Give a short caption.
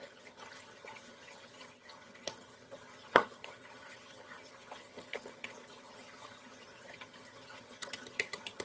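A gloved hand kneading and squeezing a wet rice-flour and palm-sugar batter in a plastic bowl: soft squelches and scattered sharp clicks.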